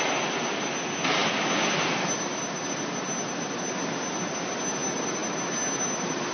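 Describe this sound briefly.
Steady industrial machinery noise from a running induction billet-heating line.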